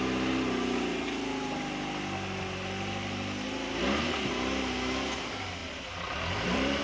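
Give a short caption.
Rock-crawler buggy's engine revving in repeated bursts, its pitch rising and falling as it works the buggy up a steep rock ledge.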